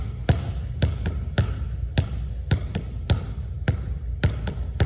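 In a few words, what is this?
basketball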